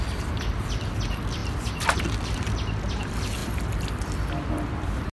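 Water sloshing and dripping as a carp is let out of a landing net back into the pond, with one sharper splash about two seconds in, over a steady low rumble. The sound cuts off suddenly near the end.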